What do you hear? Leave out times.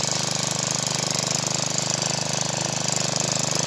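GeoTech GT 430 garden tiller's 161 cc OHV four-stroke petrol engine running steadily as its tines dig through soil.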